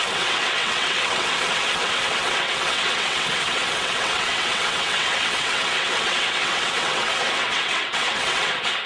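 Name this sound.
firework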